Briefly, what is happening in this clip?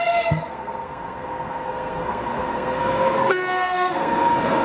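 A passenger train passing close by on the tracks.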